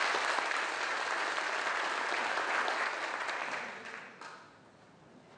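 Audience applauding in a hall, fading out about four seconds in.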